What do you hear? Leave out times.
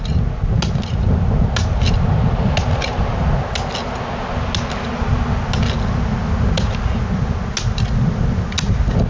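Car running.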